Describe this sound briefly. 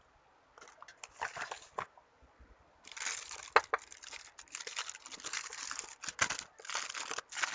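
Clear plastic piping bag crinkling and rustling in irregular bursts as whipped cream is spooned into it and the filled bag is handled, with short quiet pauses between.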